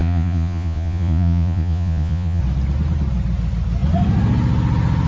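Off-road 4x4's engine running hard as the vehicle drives through mud, revving up harder about three and a half seconds in.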